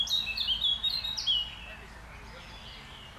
Strzeszyn district, Koszalinska Street - vintage car
Originally wanted to record muffled sounds of a radio playing in a parked car. You can hear a bit a the beginning of the recording. But the traffic was heavy and the person left the car anyway. Kept recording for a minutes. Mainly cars passing by, a few strollers. All of the sudden a vintage car appeared from a forest road - chugging engine and a weird horn. (sony d50)